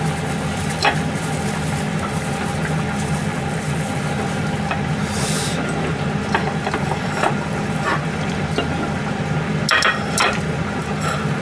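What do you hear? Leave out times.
Plastic wrap and dishes handled on a kitchen counter.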